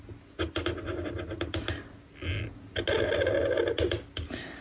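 Washi tape being pulled off the roll and pressed onto a postcard: two spells of crackly rasping, each about a second long, with small clicks around them.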